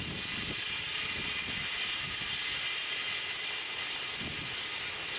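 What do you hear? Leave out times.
1923 Montreal Locomotive Works 0-6-0 steam switcher standing with steam hissing steadily.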